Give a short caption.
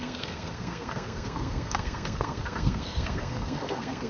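Water trickling and splashing, with faint voices of people in the background.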